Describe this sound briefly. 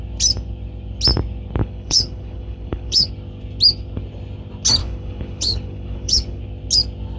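Pet degus squealing to beg for food.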